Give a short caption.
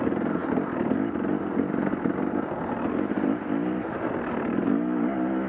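Dirt bike engine heard on board while riding, running continuously with the revs rising and falling as the throttle opens and closes.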